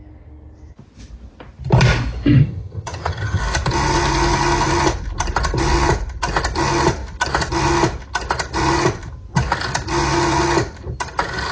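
Black Bakelite rotary-dial telephone being used: a sharp clatter as the handset is lifted off its cradle, then the dial running back over and over as a number is dialled, each return a short mechanical whirr with brief pauses between digits as the dial is wound round again.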